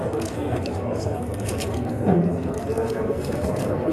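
Indistinct talking, with a few short sharp clicks scattered through it.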